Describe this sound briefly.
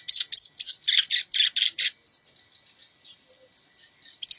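Black-browed reed warbler (kerak basi alis hitam) singing continuously.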